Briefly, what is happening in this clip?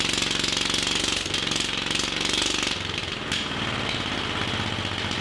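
1946 Wisconsin AHH single-cylinder air-cooled engine running on a stand.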